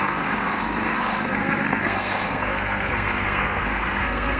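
Electric sanding wheel running steadily while a shoe sole is pressed against it, with two harsher rasping stretches, about one and a half seconds in and near the end, as the sole is ground to roughen it for gluing on a rubber sole.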